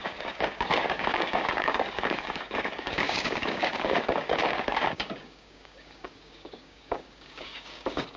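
Hooves of a group of galloping horses clattering on dirt, dying away about five seconds in. Then a few scattered knocks, and near the end a sharp knock with a short squeak, like a door being pushed.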